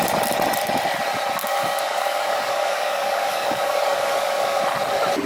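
Steady electrical hum and fan whine from an electric glass-top cooktop heating a saucepan of milk and water, dropping to a lower pitch near the end, with a few faint clicks in the first two seconds.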